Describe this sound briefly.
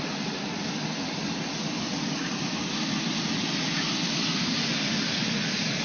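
Model electric train running on its track.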